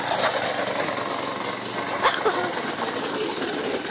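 Go-kart's small gas engine running steadily as the kart is driven, with a few short clicks over it.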